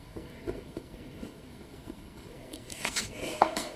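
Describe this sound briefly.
Pen scratching short hatching strokes on squared paper, a faint tick with each stroke.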